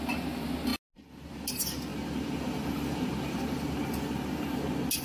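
Cooking sounds: a steady low background with two light metallic clinks of a utensil against a pan, one about two seconds in and one near the end. The sound cuts out briefly about a second in.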